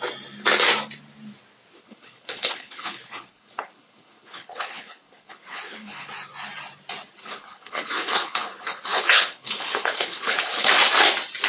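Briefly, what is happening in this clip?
Paper mailing envelope being cut and torn open by hand.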